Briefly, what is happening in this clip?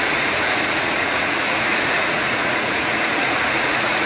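Heavy rain beating on a corrugated sheet-metal roof, heard from underneath: a loud, steady, even noise.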